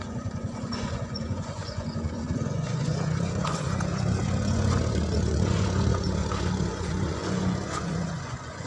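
Truck engines running as heavy trucks drive slowly along a rough dirt track. The engine note rises about two and a half seconds in, holds, and eases off near the end.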